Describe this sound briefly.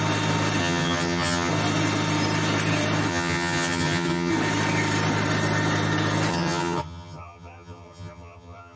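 Automatic tomato transplanter running.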